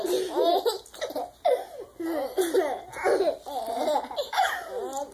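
A baby laughing, hard and over and over, in short bursts throughout.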